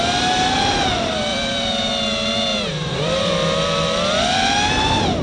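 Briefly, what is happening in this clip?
Walkera F210 FPV quadcopter's brushless motors and propellers whining, heard from on board, the pitch rising and falling with the throttle.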